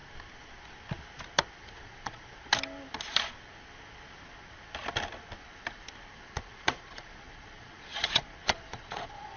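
Irregular sharp plastic clicks and knocks as a blank DVD is loaded into a computer's slim DVD drive tray.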